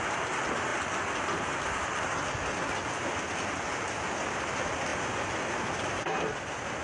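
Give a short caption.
Steady rushing hiss of stormy weather.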